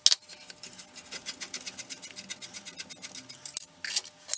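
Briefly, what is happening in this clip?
A screwdriver working the small screws out of a bench grinder's side cover and guard. Scattered sharp metal clicks and light clinks of the tool and screws.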